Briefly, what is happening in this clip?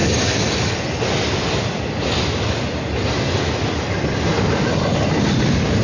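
Intermodal freight cars (trailers on flatcars and double-stack well cars) rolling past at track speed.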